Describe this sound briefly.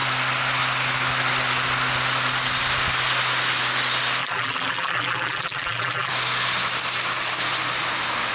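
00-scale model trains running on a garden layout: a steady rolling whir of wheels on track over a low steady hum.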